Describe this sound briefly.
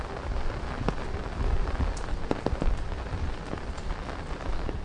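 Heavy rain pouring steadily, with many close, sharp drop strikes on nearby surfaces. A few low thumps come through it.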